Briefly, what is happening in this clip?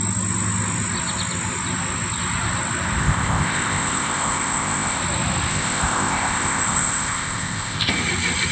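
Outdoor background noise with a steady low hum like a distant engine or traffic, and a constant thin high-pitched whine.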